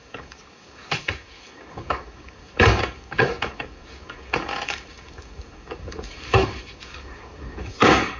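Plastic diaper pail being knocked and handled as a toddler reaches into it and drops diapers in: several separate sharp knocks with faint ticks between, the loudest near the end.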